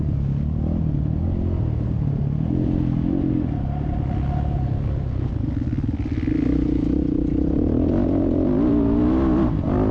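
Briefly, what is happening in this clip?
A 450 cc motocross bike's engine, heard on board, revving up and falling back again and again as it is ridden hard, with clattering knocks from the bike over rough ground.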